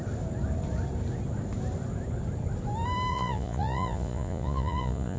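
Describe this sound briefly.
Baby monkeys crying.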